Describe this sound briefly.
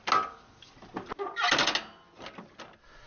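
The reel of a Toro Greensmaster 1600 greens mower is turned by hand against its bedknife, making a few sharp clicks and snips as the blades pass the bedknife.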